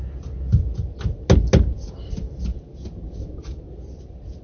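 Small brush flicked in quick strokes across a car's dashboard touchscreen, a run of short light brushing sounds, with two sharper clicks close together about one and a half seconds in.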